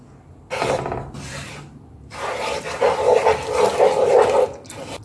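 Wooden spatula scraping and stirring in a non-stick pan, working dry milk powder into milk and melted ghee. It starts about half a second in with a short stroke, then a longer run of stirring.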